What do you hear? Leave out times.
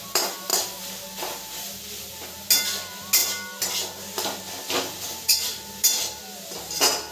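Sliced onions sizzling as they fry in a metal kadhai.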